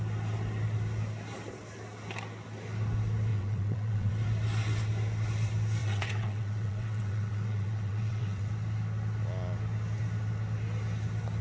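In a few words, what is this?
fire engine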